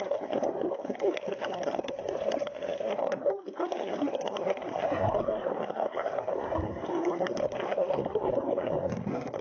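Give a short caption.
Muffled underwater water noise picked up by a submerged camera's microphone: a continuous, uneven rushing and gurgling of water moving around the camera.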